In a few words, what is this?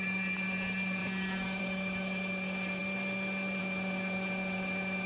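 CNC router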